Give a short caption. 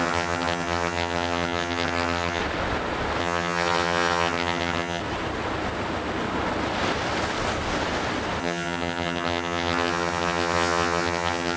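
Wind noise on the microphone and waves on open sea, with the low steady hum of a boat engine underneath.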